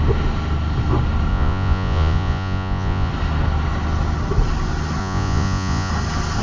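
A motor engine running steadily, an even low drone with a noisy rush over it.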